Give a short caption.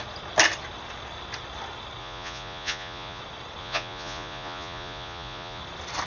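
A few sharp clicks and knocks as a wooden pochade box is fitted onto a camera tripod and opened.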